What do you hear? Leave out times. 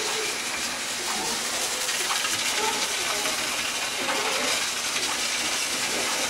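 Fine sifted dirt shaken through a colander screen and falling onto a scenery board as a steady, soft hiss.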